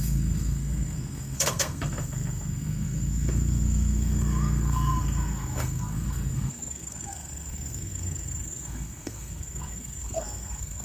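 Insects, likely crickets, giving a steady high trill. A low hum underneath stops abruptly about halfway through, with a sharp click a little over a second in and a few faint chirps.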